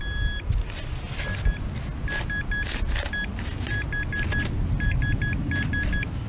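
Metal detector beeping as it passes over a buried metal target: short beeps of one steady, fairly high pitch in irregular clusters. A few sharp clicks and a low rumble sit underneath.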